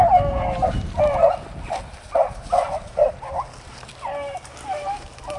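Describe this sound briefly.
A pack of beagles baying, many overlapping bawls and yelps, the sound of hounds running a rabbit.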